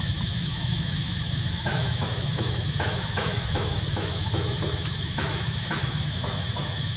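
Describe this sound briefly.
Steady chorus of insects, a constant high drone over a low rumble, with no voices.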